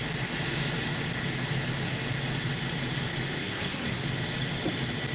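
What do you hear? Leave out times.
Steady rush of air over the canopy of a Duo Discus two-seat glider in fast cruise, about 110–115 mph, heard from inside the cockpit.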